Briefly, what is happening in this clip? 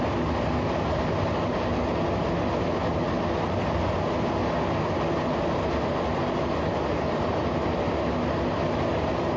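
Cabin noise of a Montreal Metro AZUR (MPM-10) rubber-tyred train running at steady speed in the tunnel: a loud, even rumble and hiss from the running gear, with faint steady tones underneath and no change in speed.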